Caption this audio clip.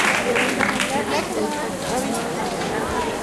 Enthusiastic audience cheering at the end of a show, recorded in a medium sized theatre hall located in Rueil-Malmaison (suburb of Paris, France).
Recorded in November 2022 with a Centrance MixerFace R4R and PivoMic PM1 in AB position.
Fade in/out applied in Audacity.